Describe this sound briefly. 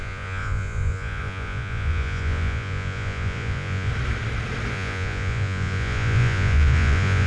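Wind rush on the action camera's microphone over the hiss of grooved urethane longboard wheels rolling on wet asphalt, a steady deep rumble that grows louder as the board picks up speed on a fast downhill run.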